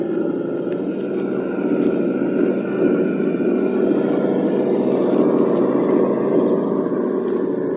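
Engine of a 6x6 Unimog running steadily as the truck drives.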